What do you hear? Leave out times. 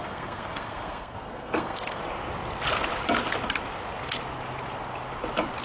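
A rowing shell under way: water rushing along the hull.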